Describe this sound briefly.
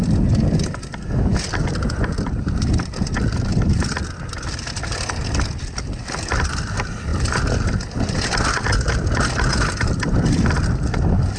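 Mountain bike descending a dirt trail: wind rushing over the microphone and tyres rolling over dirt, with frequent small knocks and rattles.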